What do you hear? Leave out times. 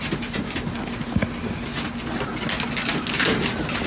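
Chihuahuas' paws and claws pattering and scrabbling on a plastic tarp and in a plastic tray as the dogs play, making frequent short scratches, taps and rustles. A faint steady hum runs underneath.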